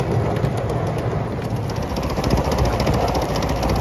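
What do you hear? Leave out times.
Gauge 1 model train running along an outdoor track, its wheels rolling on the rails in a continuous rumble.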